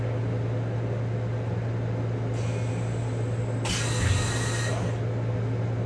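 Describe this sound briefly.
A steady low hum inside an M7 railcar's restroom, with short hissing noises coming and going several times.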